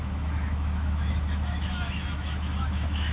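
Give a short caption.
Outdoor field ambience: a steady low rumble underneath.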